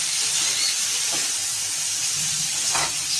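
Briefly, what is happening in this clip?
Chicken pieces sizzling in hot oil in a pan as they brown, with a few scrapes as they are stirred.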